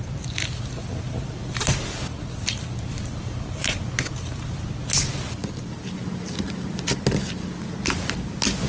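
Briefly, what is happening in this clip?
Green slime being squeezed and kneaded by hand in a plastic cup, giving scattered sharp sticky clicks and pops at uneven intervals, a few of them much louder than the rest.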